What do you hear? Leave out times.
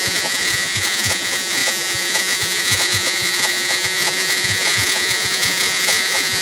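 Motorcycle running at a steady cruising speed, with wind rushing and buffeting over the bike-mounted camera's microphone and a steady high whine.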